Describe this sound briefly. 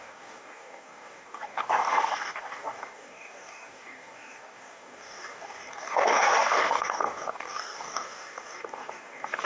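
A hooked bass splashing and thrashing at the water's surface as it is played in on a rod. There are three bursts of splashing.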